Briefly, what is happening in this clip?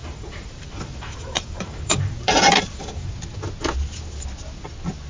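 A laminated chipboard board set down on a drill press's metal table.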